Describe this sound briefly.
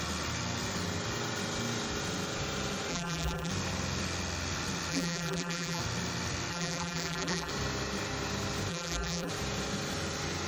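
Fiat 640 tractor's four-cylinder diesel engine running hard under heavy load, pulling a fully loaded sugarcane trolley; the engine sound is loud and steady.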